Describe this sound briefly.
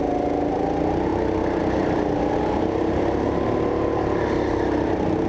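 Go-kart engine running hard, its pitch climbing and dropping again and again as the kart speeds up on the straights and slows for the corners, over a steady low rumble.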